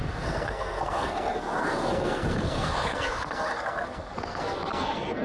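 Urethane skateboard wheels (60mm Bones SPF 81b) rolling on a concrete bowl, a steady rolling rumble that swells and fades as the board pumps and carves up the walls. Several sharp clicks come as the wheels cross the joints between concrete slabs.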